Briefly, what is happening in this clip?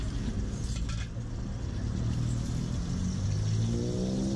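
Street traffic with a road vehicle's engine running.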